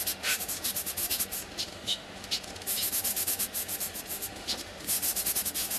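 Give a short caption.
Aerosol spray can hissing as paint is sprayed onto a wheel rim, in long bursts with a few short pauses and occasional sharp clicks.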